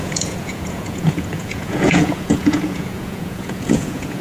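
A few light clicks and knocks of small toy cars being handled and set down on a wooden table, the loudest cluster about two seconds in.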